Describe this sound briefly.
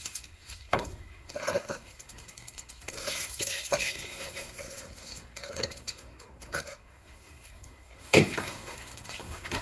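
Soaked rice being tipped into a large pot of boiling spiced water and stirred: quiet, scattered clinks and scrapes of utensils against the pot.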